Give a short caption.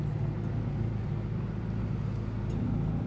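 Koenigsegg Agera RS's twin-turbo V8 idling steadily through its titanium exhaust.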